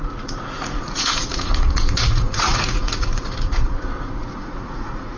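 A Cryptozoic The Walking Dead trading card pack being torn open by hand, its wrapper crinkling and ripping in a quick run of strokes about half a second in, loudest near the middle.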